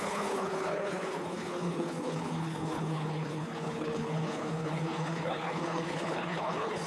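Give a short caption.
A field of four-cylinder pro-stock stock cars racing around a short oval track. Several engines sound at once, their pitch rising and falling over and over as cars accelerate, lift for the turns and pass by.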